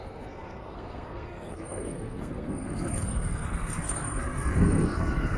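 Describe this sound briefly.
Road traffic: a motor vehicle passing close by.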